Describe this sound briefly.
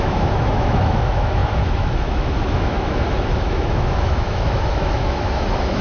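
Steady riding noise from a bicycle on wet city streets: a loud low rumble of wind and road noise on the microphone, with a few steady humming tones under it.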